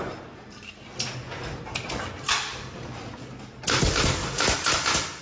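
Pneumatic nail gun firing a quick run of sharp shots into a wooden ceiling batten, several a second for about a second and a half, starting about two-thirds of the way in. Before that come a few light knocks of wood being handled.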